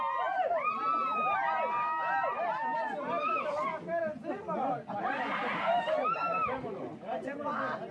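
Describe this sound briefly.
A group of young people's voices talking and calling out over one another, many at once, with no single clear speaker.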